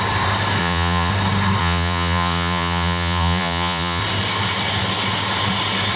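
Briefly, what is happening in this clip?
2003 Jeep Grand Cherokee's 4.0-litre inline-six engine idling steadily after being restarted: it is running, with the repaired fuel-injection fuse circuit (previously shorted to ground) no longer blowing the fuse, and it actually sounds better than before.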